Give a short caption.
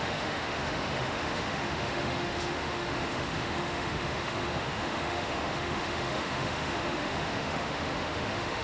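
Steady noise of running vehicle engines, with a faint steady hum that comes and goes.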